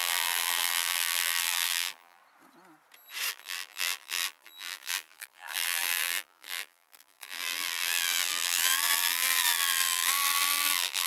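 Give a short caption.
Cordless drill working against a steel roof panel.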